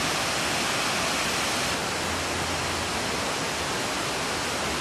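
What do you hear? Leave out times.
Mountain river rushing over rocks and through small rapids.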